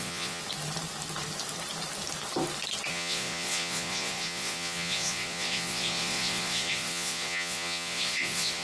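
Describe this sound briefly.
Fenugreek-leaf pakoras deep-frying in hot oil in a kadhai: a steady sizzle with scattered small crackles and a few louder pops.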